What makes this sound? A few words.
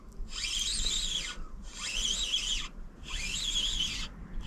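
fishing reel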